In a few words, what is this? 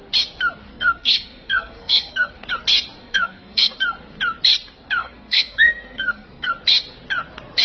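parrot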